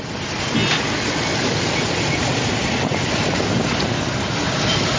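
Heavy tractor truck and multi-axle trailer carrying a bridge girder passing close by: steady engine and road noise.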